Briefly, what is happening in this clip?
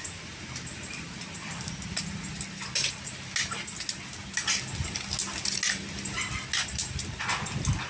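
Bildat shellfish sizzling in their shells on a wire grill over charcoal.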